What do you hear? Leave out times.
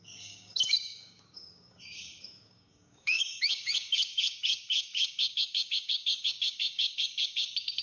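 Fischer's lovebird chattering: a few short, sharp high calls.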